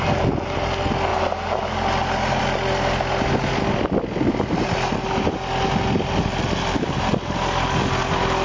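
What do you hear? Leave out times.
A 1986 John Deere 675 skid steer's engine running steadily as the machine drives and turns.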